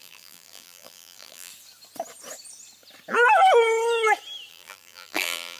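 A Vizsla gives one drawn-out vocal 'speaking' call during play, about a second long, sliding up and then down in pitch. About a second later comes a short breathy noise.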